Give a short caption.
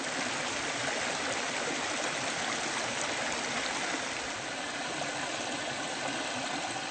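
Small creek waterfall rushing and splashing steadily.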